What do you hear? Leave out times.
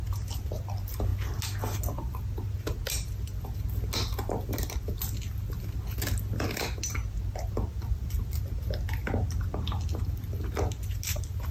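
A dog gnawing on a rawhide chew bone, with faint, irregular crunches and clicks as its teeth work the hide.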